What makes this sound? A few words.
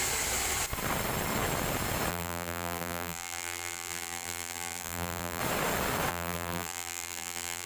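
band saw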